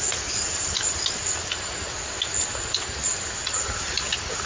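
Insects droning steadily at a high pitch, with scattered sharp ticks and a short burst of rustling near the end.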